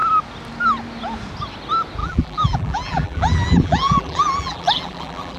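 Five-week-old husky puppy whining: a string of short, high whimpers, sparse at first, then coming faster and louder from about two and a half to four and a half seconds in.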